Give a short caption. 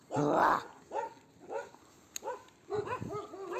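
Pack of large shepherd-type dogs barking.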